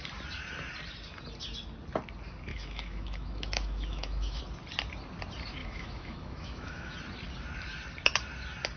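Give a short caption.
Kittens eating dry cat food, with scattered sharp crunches of kibble. Short bird calls repeat in the background over a low steady rumble.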